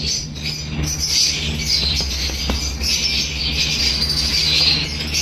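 Caged parrots chattering and chirping in high, overlapping calls, with a couple of faint clicks.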